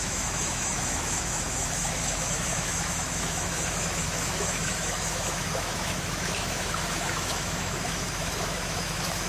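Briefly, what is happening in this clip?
Creek water flowing steadily.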